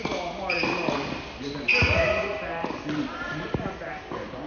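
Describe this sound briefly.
Tennis balls being hit by rackets and bouncing on an indoor hard court, a string of sharp pops and thuds spaced irregularly, ringing in a large hall.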